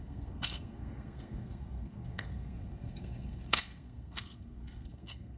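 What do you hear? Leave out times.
An M14 rifle being handled during a ceremonial rifle inspection: a series of sharp, separate clicks and snaps of metal parts and gloved hands on the rifle.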